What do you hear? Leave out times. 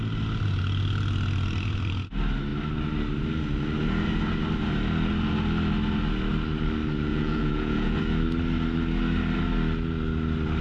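CFMOTO CForce 625 ATV engine running while being ridden, its pitch rising and falling with the throttle.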